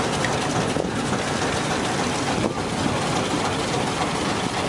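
Small narrow-gauge diesel locomotive's engine running steadily.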